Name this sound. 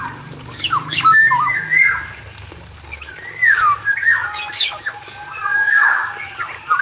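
oriole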